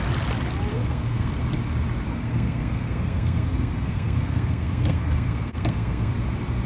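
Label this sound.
pool water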